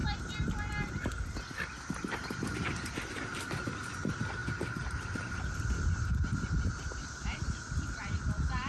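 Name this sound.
horse hooves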